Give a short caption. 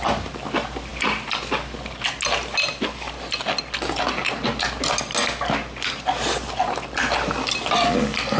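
Chopsticks clicking and tapping against ceramic bowls and a pot in quick, irregular clinks, with noodle slurping between them.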